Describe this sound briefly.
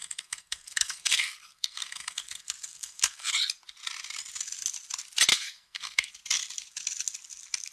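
Knife cutting and shaving a dry bar of soap, breaking off brittle flakes: steady crisp crackling and scraping, broken by many sharp cracks as pieces snap off.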